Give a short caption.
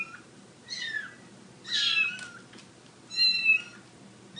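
Kittens mewing.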